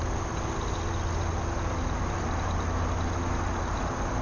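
Lew's Mach 1 spinning reel cranked steadily to retrieve a spinner lure, a low mechanical whir over a steady low rumble.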